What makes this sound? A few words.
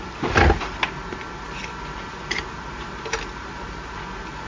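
waffle maker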